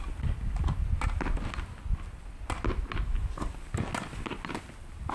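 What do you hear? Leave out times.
Tennis ball being hit against a practice wall: an irregular string of sharp pops from the ball leaving the racket strings, thuds off the wall and bounces on the asphalt court, with footsteps between shots.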